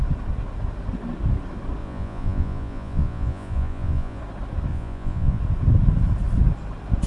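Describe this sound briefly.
An uneven low rumble of background noise heard through a video call's microphone, with three sharp clicks.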